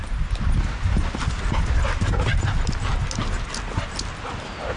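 Footsteps and running dogs' paws on a dirt woodland path strewn with needles and twigs: a stream of irregular crunching, scuffing footfalls.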